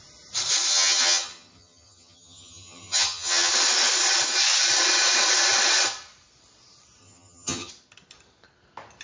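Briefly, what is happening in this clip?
Compressed-air blow gun hissing into a shotgun barrel's muzzle to clear chips and cutting fluid from freshly tapped choke threads: a short blast.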